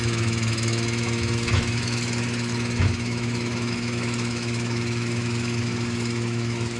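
The engine and hydraulics of a machine working a crane arm with a grab, running steadily with a low hum. Two short knocks stand out, about a second in and again about a second later.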